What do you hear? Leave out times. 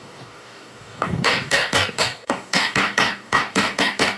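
Hammer blows on wood, knocking a bench leg's joint home into the slab seat.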